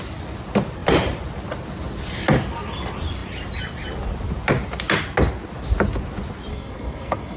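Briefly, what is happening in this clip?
Plastic side skirt of a Honda PCX 150 scooter being pressed into place, its plastic tabs and clips clicking and knocking into their slots. About a dozen sharp clicks come at irregular intervals.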